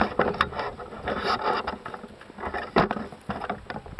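Crackling, scraping and snapping of dry twigs and dead wood as someone moves through brush and up against a dead juniper trunk, with one sharper knock about three seconds in.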